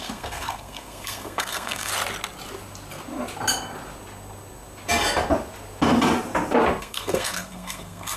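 A dog chewing crinkle-cut potato chips: crisp crunching and cracking in irregular bursts, loudest around six to seven seconds in.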